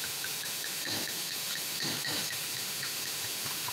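Red wine poured from a glass bottle into a stainless steel tumbler: a faint run of quick glugs and drips, several a second.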